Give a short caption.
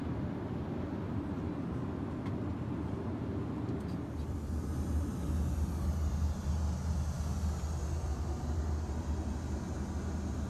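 Cabin noise in a Boeing 737-900 in flight: the steady low drone of its CFM56-7B turbofan engines and rushing air.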